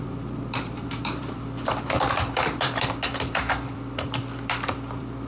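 Typing on a computer keyboard: a few single clicks about half a second in, then a quick run of keystrokes lasting about two seconds, and one last click near the end. All of it is soft.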